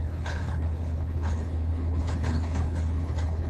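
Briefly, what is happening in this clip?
Backhoe loader's diesel engine running steadily with a low rumble while the backhoe arm digs, with scattered short clanks and scrapes from the bucket and linkage.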